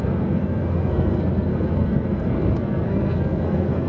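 Steady low drone heard inside an airliner cabin: engine and airflow noise.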